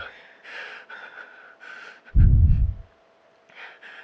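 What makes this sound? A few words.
thud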